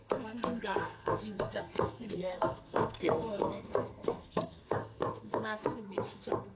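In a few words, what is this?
mortar and pestle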